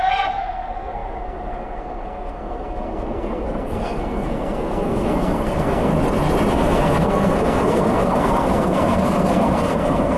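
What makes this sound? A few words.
steam locomotive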